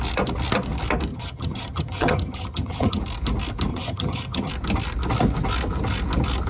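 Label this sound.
ratchet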